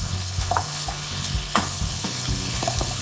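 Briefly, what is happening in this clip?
Cubes of filet mignon sizzling in a hot frying pan with soy sauce just added, as a spatula stirs them. A few sharp knocks of the spatula against the pan.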